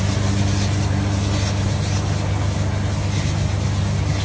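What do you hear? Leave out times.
Engine and moulding machinery of a self-propelled automatic brick-making machine running at a steady speed as it lays rows of green bricks: a constant low hum under an even mechanical noise, unchanging throughout.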